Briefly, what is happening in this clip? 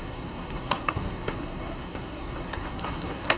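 Scattered light clicks and taps, some in quick pairs, from small parts and a screwdriver being handled while a Mac Mini is taken apart. The busiest cluster comes late.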